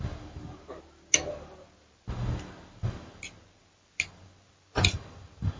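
A metal spoon clinks sharply against a ceramic soup bowl three or four times while someone eats. Soft, close-miked chewing and mouth sounds fill the gaps.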